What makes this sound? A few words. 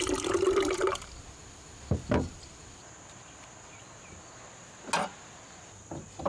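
pouring water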